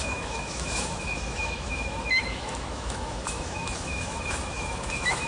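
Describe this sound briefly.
Forest birds calling.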